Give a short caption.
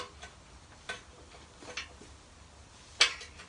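Scattered light metallic clicks and taps at irregular intervals as a hex key works the front hex bolts of a motorcycle engine guard into their brackets, metal tool against bolt heads and bracket.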